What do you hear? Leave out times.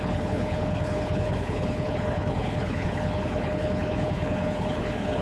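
An old carbureted car engine idling steadily, mixed with a 1920 TUEC central vacuum running as it pulls the exhaust through its single impeller. There is a dense low pulsing with one thin steady tone over it.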